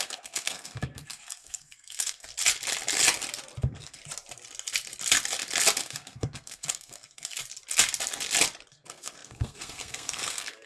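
Foil wrappers of basketball trading card packs crinkling and tearing as they are ripped open and handled, in repeated bursts, with a few soft low knocks in between.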